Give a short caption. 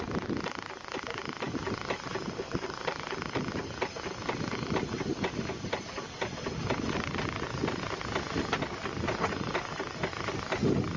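Steady hiss of steam from a steam launch blowing off at its safety valve, a sign that the boiler is at full pressure, heard with wind on the microphone.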